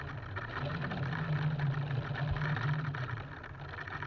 poplar leaves in the wind, recorded with a contact microphone.
(PCM D50, DIY contact mics)